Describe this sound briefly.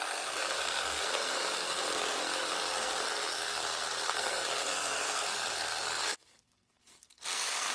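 Hyper Tough 20 V cordless reciprocating saw running and cutting through tree limbs.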